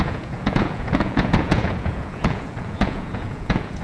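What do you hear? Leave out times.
Aerial firework shells bursting.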